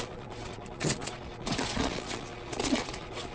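Cardboard parcel handled and picked at by fingers, trying to open the taped box without scissors: a few short scrapes and knocks, the two sharpest about a second and a half and one and a half seconds in.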